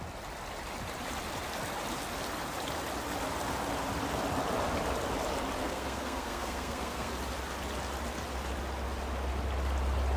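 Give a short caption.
A stream running: a steady rush of flowing water.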